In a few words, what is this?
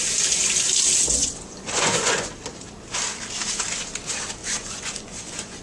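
water tap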